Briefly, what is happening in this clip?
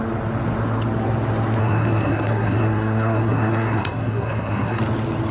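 WORX 24-volt, 14-inch cordless electric lawnmower running and cutting grass, a steady motor hum.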